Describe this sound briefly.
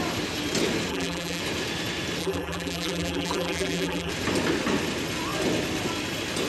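Heavy machinery running steadily, with scattered metal clanks and knocks from curved steel roof panels being handled.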